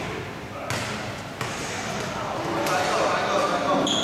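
A basketball bouncing on an indoor court floor: two sharp bounces about a second in and about half a second later, then fainter knocks.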